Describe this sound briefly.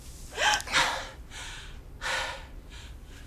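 A woman gasping for breath.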